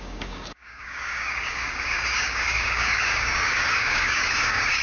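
Many jackdaws calling together, a dense mass of calls that fades in about a second in and grows steadily louder.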